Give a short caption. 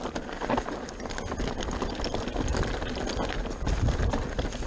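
Pivot Mach 429 Trail mountain bike riding fast down rocky dirt singletrack: tyres crunching over stones, with constant knocks and clatter from the bike as it takes the bumps. A low rumble of wind on the microphone runs underneath.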